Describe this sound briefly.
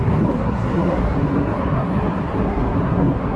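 EG2Tv "Ivolga" electric multiple unit running away down the track: a steady rumble of wheels on rail, with a faint whine that slowly falls in pitch.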